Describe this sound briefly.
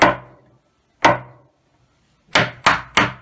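Steel chisel being struck to chop out wood from the edge of a pine board: groups of sharp knocks with a short low ring.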